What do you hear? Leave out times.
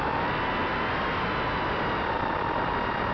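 Small FPV quadcopter's electric motors and propellers whining steadily, with rushing air, as picked up by the onboard camera.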